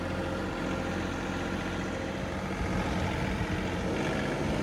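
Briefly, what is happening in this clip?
John Deere 3038E compact tractor's three-cylinder diesel engine running steadily as the tractor is driven.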